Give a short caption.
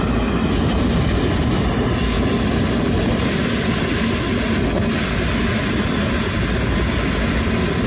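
Qantas Airbus A380's Rolls-Royce Trent 900 jet engines running at taxi power close by, a loud steady rumble and hiss that holds level throughout.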